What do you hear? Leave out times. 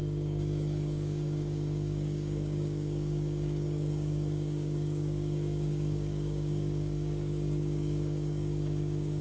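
Steady low hum of running fish-room aquarium equipment, unchanging in pitch and level.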